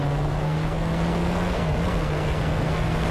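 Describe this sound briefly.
Honda CBR650R's inline-four engine under way on the road, its note climbing slowly as the bike gathers speed, with a few brief dips along the way.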